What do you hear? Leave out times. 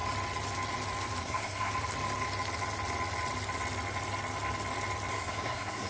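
Udon noodles and vegetables simmering in broth in a frying pan, a steady hiss, over a steady machine hum.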